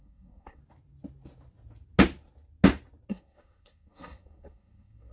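Plastic engine cover of a 3.6 Pentastar V6 being pressed down onto its mounts: two loud hollow plastic knocks a little over half a second apart, with a few lighter clicks and taps around them. The cover won't seat because the new oil filter beneath holds it up.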